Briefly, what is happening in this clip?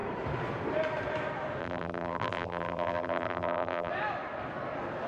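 Ice rink ambience during a youth hockey game: many overlapping spectator voices and shouts in a large echoing hall, with scattered sharp knocks of sticks and puck on the ice and boards.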